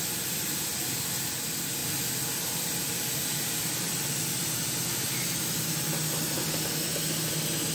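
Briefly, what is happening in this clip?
Oxy-fuel cutting torch on a CNC cutting table hissing steadily as its jet burns through steel plate, with a faint low machine hum underneath.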